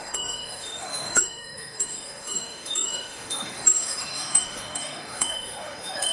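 Many bicycle bells ringing from a large group of cyclists: scattered, overlapping dings at several different pitches, each ringing on briefly after the strike.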